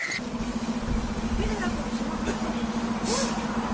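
City bus engine idling close by: a steady low hum over a deep rumble, starting about half a second in.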